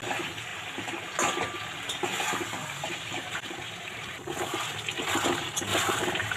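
Chicken and potatoes sizzling in a thick masala in a metal kadai while a metal spatula stirs and scrapes them, with a few sharp knocks of the spatula against the pan. The masala is being fried down until the oil separates from the yoghurt-based gravy.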